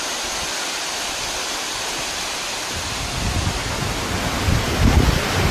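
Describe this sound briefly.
Tall mountain waterfall cascading down a rock face into a pool: a steady, dense rushing of falling water, its tone shifting a couple of times.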